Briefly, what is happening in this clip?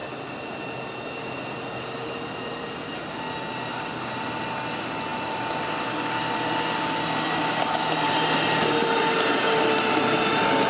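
Miniature railway train running past with passengers aboard: a steady mechanical whine, with the wheels clicking over the rail joints a few times.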